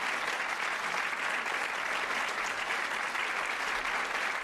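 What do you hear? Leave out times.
Audience applauding, steady clapping that holds at the same level throughout.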